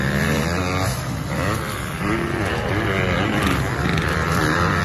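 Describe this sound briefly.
Motocross dirt bike engines running hard around a dirt track, repeatedly revving up and dropping off as the riders accelerate and shift.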